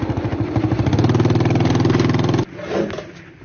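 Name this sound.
motorcycle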